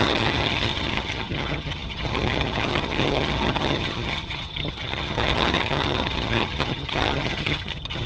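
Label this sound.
skiing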